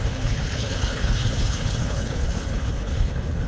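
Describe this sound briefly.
City street ambience: a steady low rumble of road traffic with cars passing.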